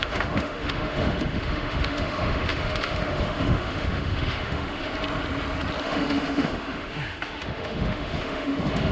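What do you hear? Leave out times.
Wind rushing over the microphone of a mountain bike riding a dirt singletrack trail, with the bike rattling and knocking over bumps and a faint steady hum underneath.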